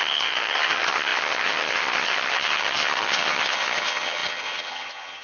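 Audience applauding, with a long high whistle over it at the start. The applause fades out over the last few seconds and stops shortly before the end.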